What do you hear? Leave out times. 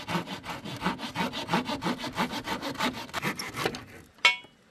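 Hand saw cutting through thin wooden poles with quick back-and-forth strokes, in four bouts separated by short pauses.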